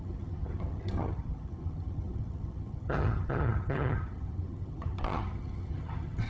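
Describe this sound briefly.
Sharp knocks and clacks of hard objects being handled.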